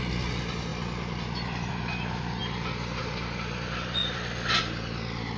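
Diesel engine of land-clearing machinery running steadily with an even low drone, and a brief sharper sound about four and a half seconds in.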